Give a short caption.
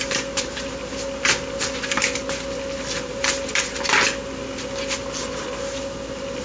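A tarot deck being shuffled by hand: irregular soft clicks and slaps of cards sliding against each other.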